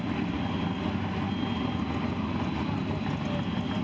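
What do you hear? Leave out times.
A fire engine's diesel engine running loudly at close range.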